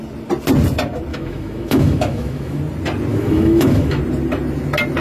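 BTR-4E's turret gun firing single heavy shots, heard muffled from inside the vehicle over the steady hum of its engine: three loud shots in about three seconds, and a weaker one near the end.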